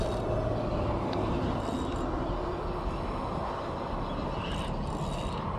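Spinning reel being wound in against a hooked fish pulling on the bent rod, under a steady low rumbling noise.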